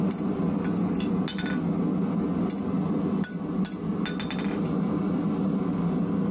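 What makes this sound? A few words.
hammer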